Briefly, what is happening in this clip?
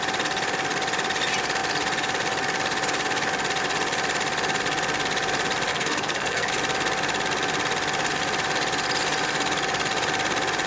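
A small electric motor running steadily with an even hum and a high whine, unchanging throughout.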